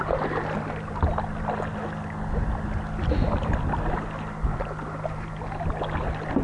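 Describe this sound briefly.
Kayak paddle dipping and splashing in the water in irregular strokes, over a steady low hum.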